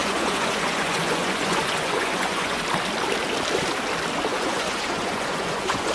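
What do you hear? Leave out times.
Shallow, rocky stream rushing steadily over stones and boulders.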